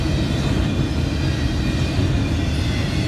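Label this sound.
freight train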